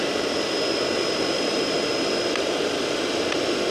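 Bayangtoys X21 quadcopter's brushless motors and propellers spinning at idle on the ground just after arming: a steady soft whir. Two faint ticks about a second apart come in the second half.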